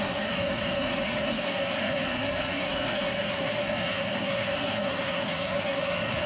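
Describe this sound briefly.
Ford F-550's 6.0-litre V8 diesel engine running at idle under a steady high whine while the truck's hydraulic aerial boom is raised.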